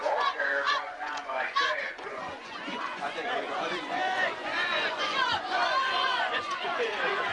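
Football crowd in the stands, many voices talking and shouting at once in a steady babble, with no single speaker standing out.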